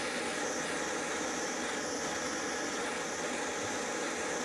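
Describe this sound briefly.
Gas blowtorch flame burning steadily, heating the brass handle and piston bar so solder can be run into the joint.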